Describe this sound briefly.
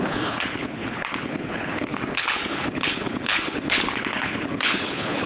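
Gunfire.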